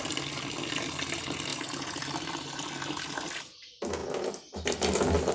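Water gushing steadily in a strong flow out of the outlet ball valve of a home-made PVC-pipe sediment filter. It stops abruptly after about three and a half seconds, followed by a few uneven bursts of noise.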